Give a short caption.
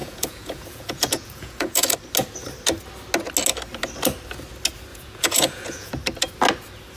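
Metal spanner clicking and clinking on a car battery terminal clamp nut as the clamp is tightened onto the post.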